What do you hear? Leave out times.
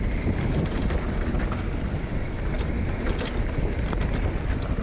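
Wind buffeting the microphone of a camera on a mountain bike riding fast down a dirt singletrack, over a steady low rumble of the tyres, with scattered sharp clacks as the bike goes over bumps.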